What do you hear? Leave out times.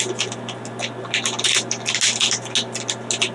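A foil-lined pH buffer-powder sachet crinkling as it is handled and flexed between the fingers.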